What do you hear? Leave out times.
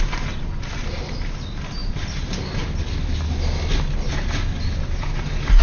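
Handling noise from a soft fabric carrying case and a cloth drawstring pouch being opened: fabric rustling and small knocks.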